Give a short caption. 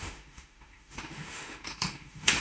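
A Siberian husky nosing and pawing at a fabric blanket on a tile floor.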